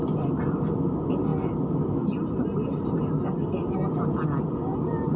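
Steady cabin noise of a jet airliner in flight: an even, deep rush of engine and airflow noise.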